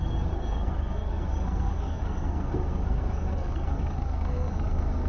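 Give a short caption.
A sailboat's engine running steadily as the boat motors along: an even, low hum.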